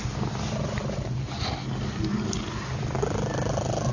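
Domestic cat purring steadily, held close against the microphone.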